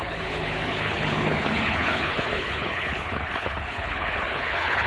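Street traffic: a car driving by, a steady wash of engine and tyre noise that grows louder about a second in.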